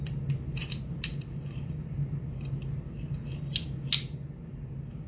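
Metal clicks and clinks of a Stoeger STR-9S pistol's barrel being fitted back into its slide: a few light clicks, then two sharper ones about three and a half seconds in, half a second apart.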